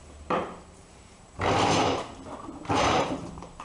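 Cardboard packaging handled: a sharp knock, then two loud scraping rushes of cardboard sliding against cardboard as a small inner box comes out of its carton.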